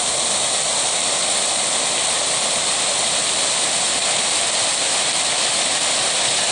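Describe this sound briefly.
Small waterfall pouring over rock ledges: a steady rushing splash.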